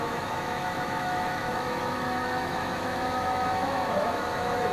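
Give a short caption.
Road traffic: vehicle engines running steadily, their pitches shifting and gliding as vehicles rev and pass.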